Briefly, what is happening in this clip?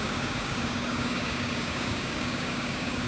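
Steady street traffic noise with a vehicle engine's low, even hum under a constant hiss.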